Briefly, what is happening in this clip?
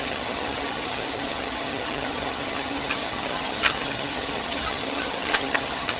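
Scattered sharp clicks and light knocks of craft supplies being handled and moved about during a search for a newly bought pack, over a steady low hum.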